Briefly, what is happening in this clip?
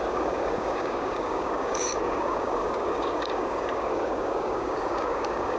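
Small, shallow stream flowing steadily over riffles: an even rush of water.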